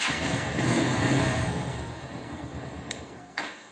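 Honda Hornet 160R's single-cylinder engine started on the electric starter, catching at once and running for about three and a half seconds, then cutting off abruptly as the newly fitted kill switch is thrown; the engine dying shows the kill switch works.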